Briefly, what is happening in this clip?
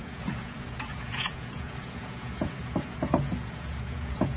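Irregular wooden knocks and small metal clicks as wooden disc clamps on threaded steel rods are set around a small wooden instrument body and their wing nuts are run down and tightened. A louder stretch of handling and clattering comes late on.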